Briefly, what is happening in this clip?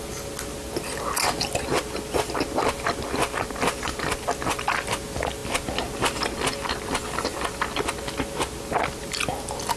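Close-miked biting and chewing of whole black grapes: a dense, irregular run of crisp wet pops and squishes as the skins burst between the teeth, with a few louder sharp pops.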